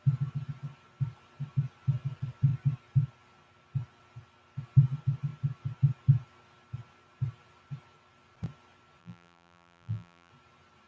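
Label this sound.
thumps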